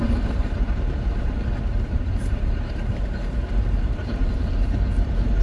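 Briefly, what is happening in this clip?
Steady low rumble of a car's engine and tyres, heard from inside the cabin while creeping in slow traffic, with the engine note drifting gently up and down.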